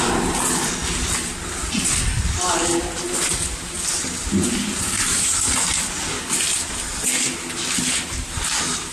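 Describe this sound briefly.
Footsteps walking along the tunnel floor, an irregular run of light steps, with faint voices at times.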